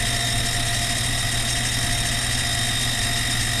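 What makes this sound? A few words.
milling machine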